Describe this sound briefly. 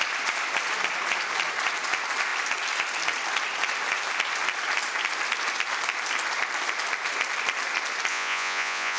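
Audience applauding: a long, steady round of clapping that breaks out suddenly and holds at one level.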